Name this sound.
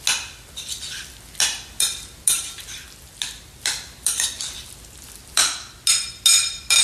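spoon stirring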